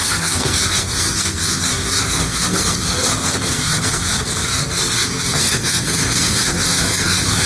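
Sandpaper on a hand sanding block rubbing over dried gesso on an aluminum panel, worked in quick, steady circular strokes. The surface is being wet-sanded with a little water to take down the rough brush texture of eight gesso coats.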